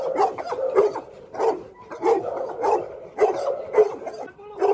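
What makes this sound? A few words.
dog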